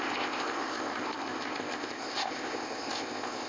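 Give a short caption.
Vehicle engine idling with a steady pulsing throb.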